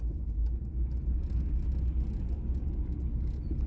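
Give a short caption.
Car driving along a town road, heard from inside the cabin: a steady low rumble of engine and tyre noise.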